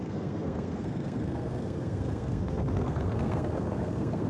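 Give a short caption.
Road traffic passing on a highway.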